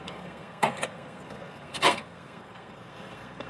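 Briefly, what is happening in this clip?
Metal clinks and knocks as pliers and loose burner parts strike the sheet-metal frame of an upturned gas stove: about five sharp hits.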